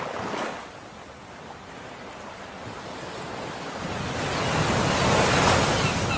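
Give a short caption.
Ocean surf.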